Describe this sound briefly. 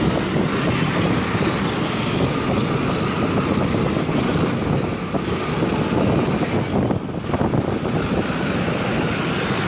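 A motorbike running while being ridden, with steady engine and road noise.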